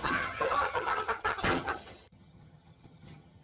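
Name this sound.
laughter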